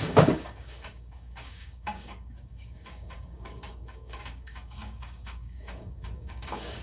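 Kitchen handling noises: one sharp knock about half a second in, then faint scattered clicks and ticks.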